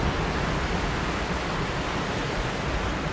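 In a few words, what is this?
ocean waves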